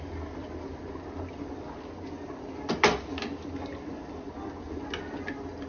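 Pot of rice and water heating on the stove, a low steady hiss with faint liquid sounds, broken by one sharp metallic clank a little over two and a half seconds in and a few light clicks later.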